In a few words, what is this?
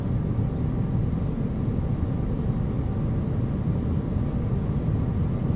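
airplane cabin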